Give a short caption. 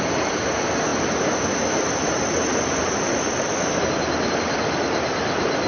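Steady rush of stream water flowing into a rocky pool: an even noise that does not change.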